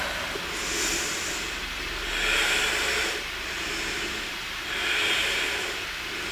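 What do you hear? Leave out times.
A person breathing audibly and slowly while holding a yoga forward fold.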